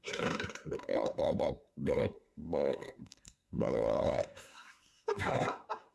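A person burping loudly, a run of about six belches one after another, the longest about four seconds in.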